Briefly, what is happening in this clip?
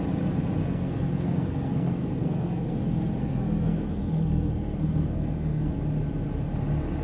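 Truck's diesel engine running on the move, heard from inside the cab: a steady drone whose engine tones shift up and down in pitch as the revs change.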